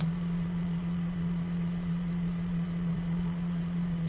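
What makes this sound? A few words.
electrical hum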